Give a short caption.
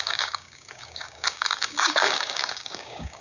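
Foil wrapper of a Pokémon card booster pack being crinkled and torn open by hand.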